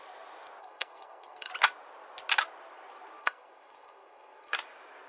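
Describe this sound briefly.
Small hand tools and wires being handled on a tabletop during wire splicing: scattered sharp clicks and taps over a faint hiss.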